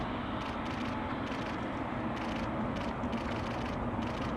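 Boeing 777-200ER's twin turbofan engines running at low power as the airliner taxis: a steady rumble with a faint whine.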